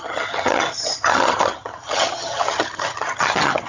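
Cardboard packaging of a boxed model airliner being opened and handled by hand: continuous rustling and scraping with scattered small knocks.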